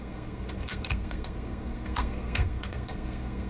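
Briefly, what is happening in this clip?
Computer keyboard keys and mouse buttons clicking, about twenty light, irregular clicks, some in quick pairs, over a faint steady hum.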